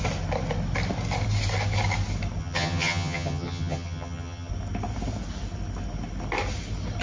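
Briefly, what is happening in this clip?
A pot of chicken soup bubbling on the boil, with soft pops and patters over a steady low hum.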